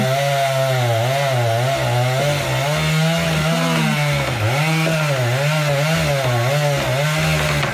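Gas chainsaw cutting through the trunk of a dead tree, its engine pitch rising and falling as the chain bites and frees in the cut. About eight seconds in the saw drops off sharply, and a heavy thud comes right at the end as the trunk hits the ground.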